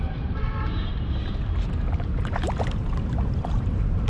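Low, steady rumbling of water and wind noise on the microphone as an action camera is pushed into the pond water, with a few short splashes about two and a half seconds in.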